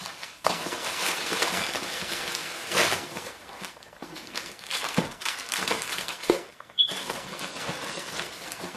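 Plastic bubble mailer and plastic packaging crinkling and rustling as they are handled and a boxed camera is pulled out, with a couple of sharp knocks around the middle.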